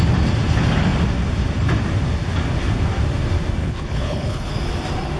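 Freight train of loaded container wagons rolling past, a steady low rumble of steel wheels on the rails.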